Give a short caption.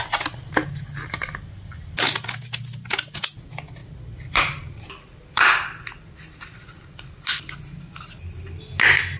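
The plastic casing of a SanDisk Extreme Portable SSD being pried open with a plastic pick: about a dozen sharp plastic clicks and snaps as the housing clips give way.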